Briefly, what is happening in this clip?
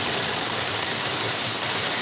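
Hornby OO-gauge Coronation Scot model trains running on the layout's track, their wheels and electric motors making a steady running noise.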